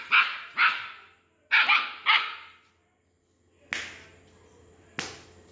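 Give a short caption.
A dog barking angrily in quick runs of three or four barks, several runs in all.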